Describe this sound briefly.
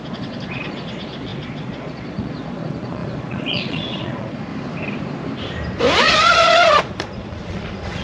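Goose honking.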